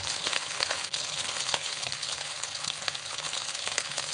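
Fried rice sizzling in a hot pan as a wooden spatula stirs it, a steady hiss with scattered light crackles and one knock at the very start.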